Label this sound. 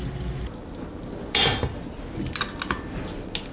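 pouring liquid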